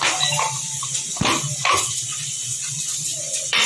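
Stainless-steel spoon clinking against a small steel bowl of mixed sauce: four sharp clinks spread over a few seconds, the loudest near the end, over a faint low hum.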